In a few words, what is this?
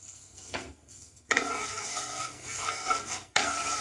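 spatula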